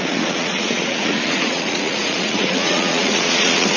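Steady rush of rough surf breaking on rocks.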